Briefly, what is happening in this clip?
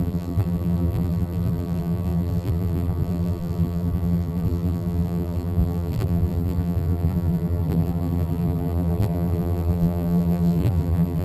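Piston engine and propeller of a TL-Ultralight Sting light aircraft running at taxi power, heard from inside the cockpit.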